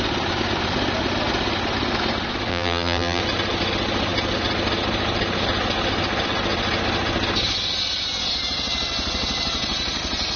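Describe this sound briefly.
Homemade engine-driven circular sawmill cutting logs: the engine's steady throb runs under the hiss and whine of the large circular blade biting through the wood. The blade's tone shifts as cuts change.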